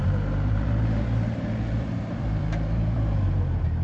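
New Holland 3630 tractor's three-cylinder diesel engine running steadily under heavy load while dragging a cultivator through deep mud, enough to lift the front wheels off the ground.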